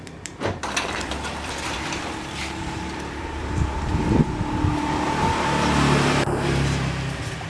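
A car engine starts about half a second in and runs at idle close by, growing louder in the middle and easing off near the end.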